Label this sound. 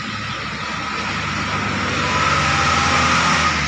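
vehicle engine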